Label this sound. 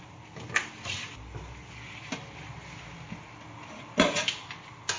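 sink scrubbing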